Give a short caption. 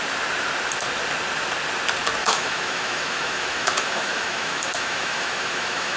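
Computer keyboard keystrokes and mouse clicks.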